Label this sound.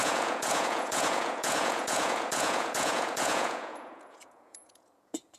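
pistol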